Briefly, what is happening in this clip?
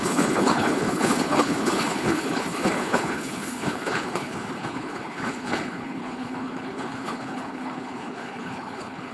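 ER9M electric multiple unit rolling away past the platform, its wheels clicking over the rail joints.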